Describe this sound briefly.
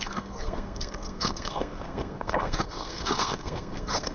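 Close, repeated crunching of thick freezer frost, scooped with a spoon and bitten and chewed, in irregular gritty crunches and short scrapes.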